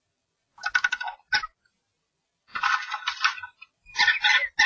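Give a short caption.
European starlings calling in three bursts.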